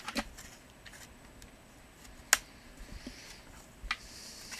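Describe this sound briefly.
Plastic parts of a DustBuster hand vacuum being handled during disassembly: scattered sharp clicks and knocks of the hard plastic housing.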